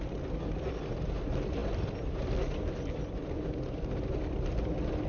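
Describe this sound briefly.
Off-road vehicle's engine running steadily at low speed over a bumpy dirt trail, heard from inside the cab, with frequent rattles and knocks from the body over the bumps.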